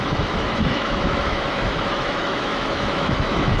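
OCA vacuum laminating machine for phone screens running with a steady, fan-like hum, with a few low thumps over it.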